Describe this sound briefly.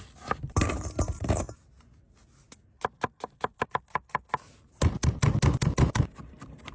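Knife strokes on a wooden cutting board.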